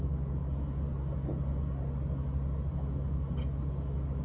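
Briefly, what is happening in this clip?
A steady low mechanical hum, with a few faint small ticks.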